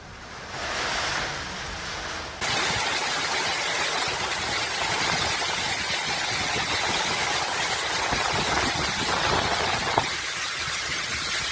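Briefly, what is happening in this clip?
Storm wind and heavy rain.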